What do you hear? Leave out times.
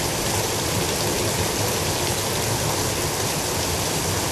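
Steady rain falling in a thunderstorm: an even, continuous hiss with a low rumble beneath it.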